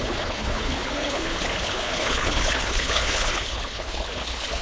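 Small waterfall: a thin stream of water trickling steadily over a rock ledge and splashing onto the rock below.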